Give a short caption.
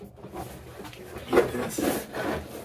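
Thick 6/3 electrical cable being hauled up and fed through wooden ceiling joists: irregular rubbing and scraping of the cable's sheathing, with knocks against the wood.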